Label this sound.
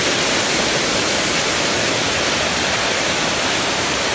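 waterfall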